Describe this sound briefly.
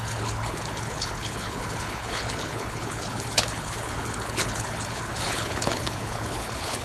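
Water dripping in scattered, irregular drops over a steady low hum.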